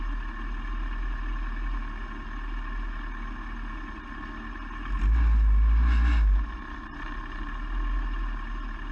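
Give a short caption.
Open-cockpit race car's engine running steadily with a heavy low rumble.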